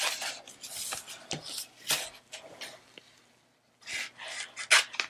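Hands handling a sheet of contact paper and leather on a cutting mat: crinkly rustling in short bursts, with a pause around three to four seconds in.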